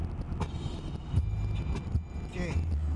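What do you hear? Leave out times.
Car cabin noise while driving: a steady low road-and-engine rumble.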